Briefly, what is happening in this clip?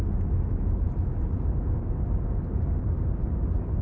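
A crow cawing.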